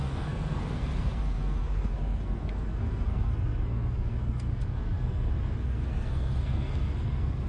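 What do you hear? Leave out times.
Road traffic: motor vehicle engines running and moving past.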